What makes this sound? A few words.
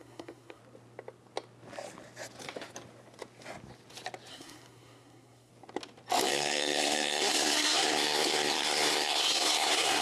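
power tool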